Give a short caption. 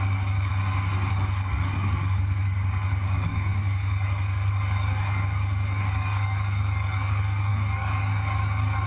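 Sandrail engine running steadily as the buggy cruises, with wind noise over the open frame.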